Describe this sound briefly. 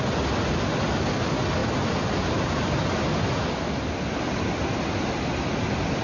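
Wenatchee River rushing through whitewater rapids, high with spring runoff: a steady, loud rush of water.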